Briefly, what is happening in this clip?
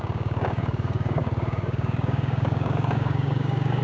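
Small motorcycle engine running steadily, a loud, low, fast-pulsing hum.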